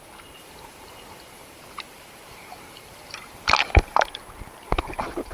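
Sea water splashing and sloshing against a camera held at the surface while swimming. Faint for about four seconds, then a few sharp splashes, and another cluster near the end.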